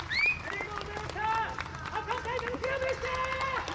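Audience clapping, with a few short shouted calls and voices over it.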